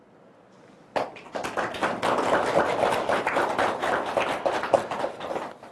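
An audience applauding with many hands, starting about a second in and dying away near the end.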